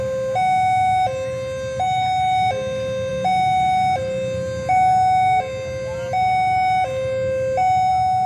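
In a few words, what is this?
crossing alarm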